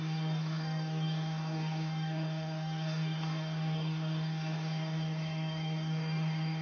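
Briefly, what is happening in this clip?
Small desktop CNC milling machine running, its DC spindle motor giving a steady hum with a thin whine of higher tones above it that does not change in pitch.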